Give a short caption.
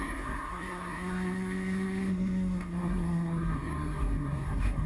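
Toyota MR2 (AW11) race car's 4A-GE four-cylinder twin-cam engine, heard from inside the stripped cabin, running hard under load.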